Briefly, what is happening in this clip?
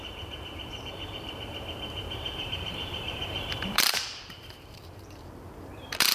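Umarex Steel Strike CO2 BB rifle firing.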